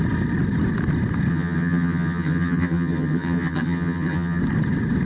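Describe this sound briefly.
Adventure motorcycle engine running steadily at road speed, mixed with wind noise on the bike-mounted microphone.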